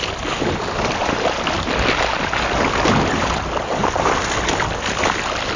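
Steady noise of wind and water on an open boat, with the wind buffeting the microphone.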